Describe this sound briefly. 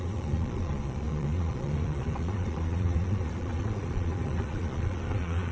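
Pot of pasta water at a rolling, foaming boil on a stovetop: a steady low rumble of bubbling.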